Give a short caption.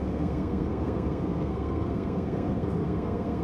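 Steady cabin noise inside an Airbus A320 in flight: the low, even roar of the jet engines and the air rushing past the fuselage, with a faint steady hum above it.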